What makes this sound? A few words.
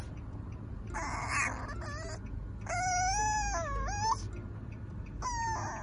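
dog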